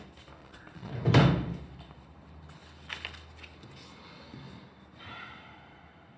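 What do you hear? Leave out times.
Office desk drawer being pulled open and pushed shut, with knocks and bumps of things being moved about on the desk.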